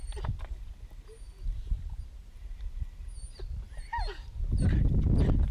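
Wind rumbling on the microphone, much heavier from about three-quarters of the way in, with short high chirps scattered through and a dog giving a brief falling whine near the end.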